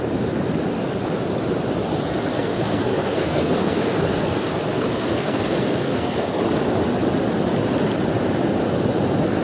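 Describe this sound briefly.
River rapids rushing steadily and loudly over boulders close by.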